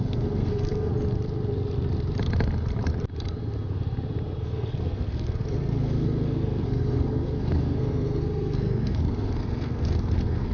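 Benelli TRK 502X's parallel-twin engine running at low speed as the motorcycle is ridden through mud, with scattered rattles and clatter from the bike over the rough track. The sound drops for a moment about two and a half seconds in.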